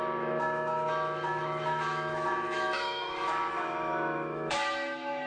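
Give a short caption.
Six-bell church bell concerto in D (RE3), cast by the Picasso foundry, rung by hand in the Ligurian 'a ducale' style: the clappers strike the bells in quick overlapping patterns and the tones hang over one another. It is heard close up inside the belfry.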